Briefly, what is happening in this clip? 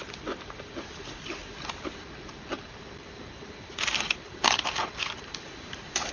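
A person eating close to the microphone: scattered wet chewing clicks and crunches, with a few short clusters of louder crunching bites.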